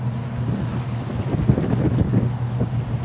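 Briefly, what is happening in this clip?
Fishing boat's engine running with a steady low hum, under wind and water noise on the open sea.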